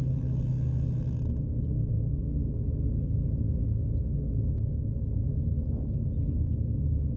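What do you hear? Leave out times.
Steady low rumble of wind buffeting the microphone and tyre noise from a bicycle rolling over asphalt.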